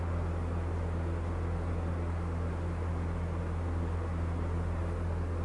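A steady low hum with an even rushing noise over it, unchanging throughout.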